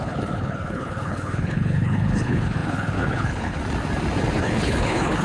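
Motorcycle engine running steadily while riding, with road noise; the low engine sound swells for a moment about one and a half seconds in.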